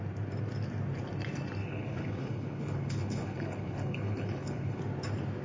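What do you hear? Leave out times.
Hands rubbing salted raw fish pieces in a steel plate: soft wet squishing with a few light clicks, over a low steady hum.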